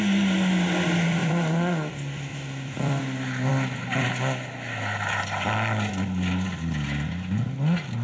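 Citroën Saxo rally car's engine at full attack, its note falling and rising several times as the driver brakes, changes gear and gets back on the throttle through a corner. There is a sharp drop and quick rise in revs near the end as the car runs wide onto the grass.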